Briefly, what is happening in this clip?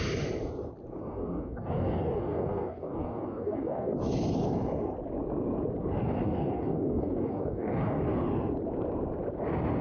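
Surf wash and wind buffeting the microphone while the surfboard rides through whitewater.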